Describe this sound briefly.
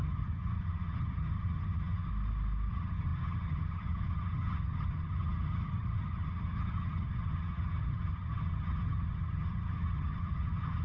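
Kitfox Series 5 light aircraft's engine and propeller running steadily in flight, heard from inside the cockpit.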